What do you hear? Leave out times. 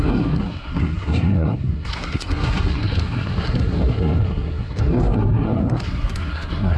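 Mountain bike ridden fast down a dry dirt track, heard from a helmet-mounted action camera: wind rushing over the microphone and tyres rumbling on loose dirt, with frequent irregular knocks and rattles of the bike over bumps.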